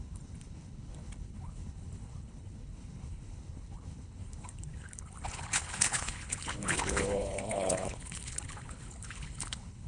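Water splashing and pouring as a mesh keepnet is hauled up out of a lake, starting about halfway through and lasting about three seconds, over a steady low rumble of wind and water.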